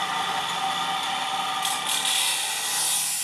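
Steady whirring hiss of a machine or power tool running, getting louder about two seconds in and easing off near the end.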